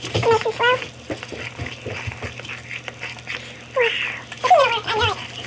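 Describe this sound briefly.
Children's voices and laughter, indistinct, with scattered clicks and scrapes of a metal spoon stirring white glue and food colouring in a plastic bowl, over a steady low hum.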